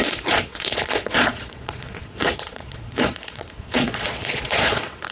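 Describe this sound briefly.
Glossy slime being squeezed, stretched and folded by hand: irregular wet clicks and sticky pops as it pulls apart and air pockets burst.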